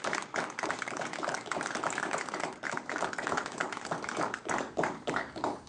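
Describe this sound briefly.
A group of people applauding.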